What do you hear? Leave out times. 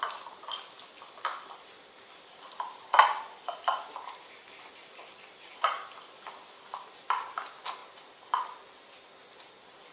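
Ceramic food bowl knocking and clinking on a tile floor as two kittens jostle over it while eating. The clinks come irregularly, a few of them sharp and loud.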